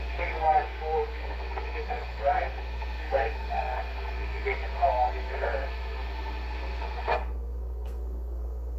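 A man's voice received over a 2-meter FM simplex link and heard through the transceiver's speaker. It sounds thin, with a steady hiss under it, and ends with a short burst of squelch noise about seven seconds in.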